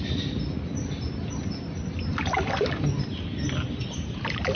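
Water splashing in two short bouts, about two and a half seconds in and again near the end, as a hooked mangrove jack fights on the line at the surface, over a steady low background rumble.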